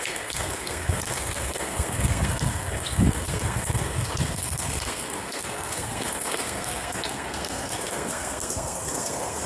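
Heavy rain falling in a steady hiss, with nearby drops and drips hitting hard surfaces as scattered sharp ticks. A low rumble runs under it through the first half.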